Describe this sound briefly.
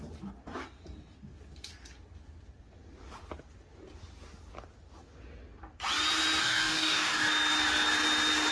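Cordless drill-driver driving screws into wooden boards.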